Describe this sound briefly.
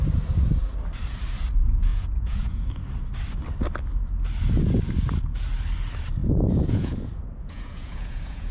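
Aerosol spray-paint can hissing as white paint is laid down, in short and longer bursts with brief pauses in between.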